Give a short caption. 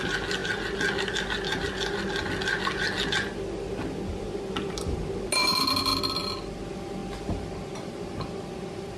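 Spoon stirring thick crepe batter in a china bowl, a steady wet scraping with a couple of small clinks against the bowl, over a steady low hum.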